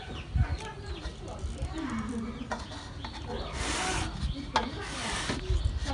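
Chickens clucking in the background while a fig bonsai is pruned: two loud bursts of rustling as branches are handled, about three and a half and five seconds in, and a sharp snip of pruning shears just before five seconds.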